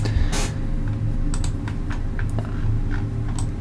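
Scattered light clicks from a computer keyboard and mouse while a chart is being worked on, irregular and a few at a time. A faint steady low hum runs underneath.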